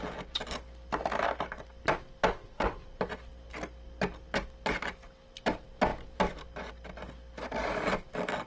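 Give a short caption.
Metal spoon scraping and digging into thick freezer frost.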